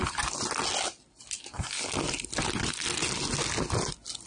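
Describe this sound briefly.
Clear plastic wrap being torn and crinkled off a hard plastic laptop shell case, in irregular bursts with brief pauses and a few sharp clicks.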